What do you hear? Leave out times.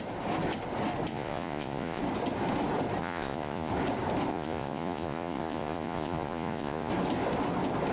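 Crossley O-117 horizontal stationary diesel engine running steadily, with an even, rapid beat of knocks from its working stroke and valve gear.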